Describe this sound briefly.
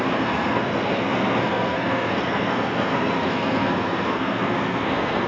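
Piper Super Cub floatplane's engine and propeller running steadily.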